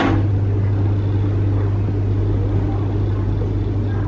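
A steady low hum with faint hiss. A brief breathy noise sounds at the very start.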